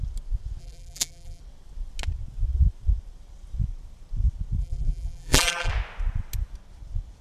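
A few sharp clicks of a small rifle being handled and readied, then a single loud, sharp rifle shot about five seconds in that rings off briefly. The rifle is being fired at a tin-can target.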